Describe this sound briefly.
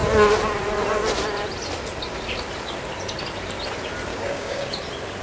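A bee flies past buzzing.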